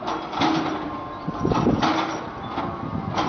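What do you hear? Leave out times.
Class 321 electric multiple unit running slowly along the platform.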